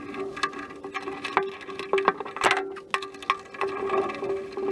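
Scattered light clicks and taps of a hand screwdriver turning a screw and knocking against a fitting on the car's bare steel body, over a faint steady hum.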